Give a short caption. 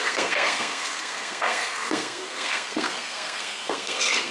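Minced chicken and chopped onions frying in a metal pot while a metal spoon stirs them: a sizzling hiss broken by spoon scrapes and knocks against the pot.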